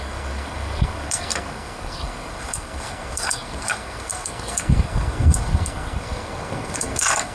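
Light metallic clicks and clinks as a cone spanner works the adjustable-side cone and lock nut on a Sturmey-Archer AW three-speed hub's axle, with a few dull knocks about four and a half seconds in and a quicker run of clicks near the end.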